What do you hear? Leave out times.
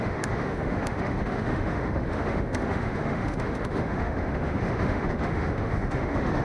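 Wind buffeting a helmet-mounted camera's microphone on a galloping racehorse, a loud, steady rush with a few faint clicks scattered through it.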